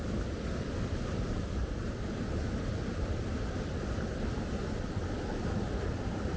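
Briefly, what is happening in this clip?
Whitewater of a rocky mountain stream rushing through rapids and spilling over boulders in a small cascade: a loud, steady rush of water.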